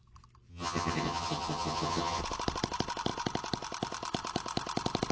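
Miniature single-cylinder M17B model engine starting up suddenly just under half a second in, then running with a rapid, even train of sharp firing pops.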